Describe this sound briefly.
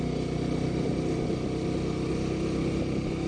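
Small motorcycle engine running steadily under way, with road and air noise, its note shifting a little as the bike rides.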